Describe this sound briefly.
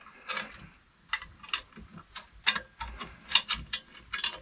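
Stainless-steel plates and rods of a motor housing frame clinking and knocking as they are handled and fitted by hand: a string of short, irregularly spaced metal clicks and knocks.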